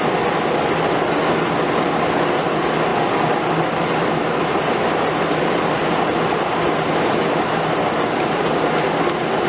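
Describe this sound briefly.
Heavy demolition excavators, chiefly a Liebherr R 950 Demolition long-front, working steadily: a continuous din of diesel engines under load and hydraulics, with a few faint crackles.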